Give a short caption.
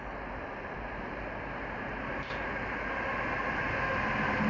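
EP2D electric commuter train running into the platform.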